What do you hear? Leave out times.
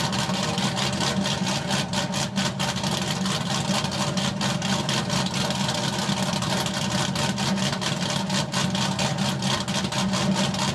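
Straight-piped Pontiac GTO V8 exhaust idling steadily with a deep, unchanging note, no muffler on the pipes.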